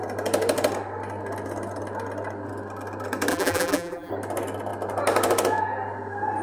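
Three short bursts of very rapid rattling clicks, each about half a second long, from an RG Mitchell mini Thomas the Tank Engine kiddie ride as the buttons on its panel are pressed, over a steady low hum.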